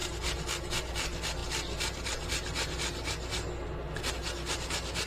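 Onion being grated on a flat handheld metal grater: quick, even rasping strokes, about four or five a second, with a short pause about two-thirds of the way through.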